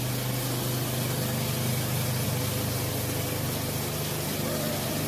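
Tielbürger TK48 walk-behind power sweeper running: its small engine hums steadily at constant speed while the rotating brush sweeps a smooth floor.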